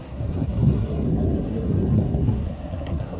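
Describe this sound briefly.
Wind buffeting the microphone of a skier's action camera on the move.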